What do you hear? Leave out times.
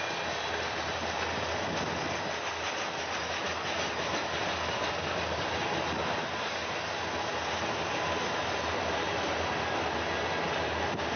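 Freight train of tank cars rolling past close by, steel wheels rumbling and clattering steadily over the rails.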